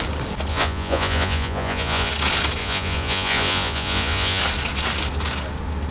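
Thin plastic bag crinkling and rustling as a knotted bag of food is untied and handled, with a few sharp crackles early and a dense crinkle that dies down near the end.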